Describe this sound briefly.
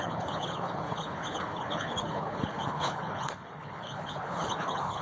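Chicks peeping in quick, repeated high cheeps over steady background noise.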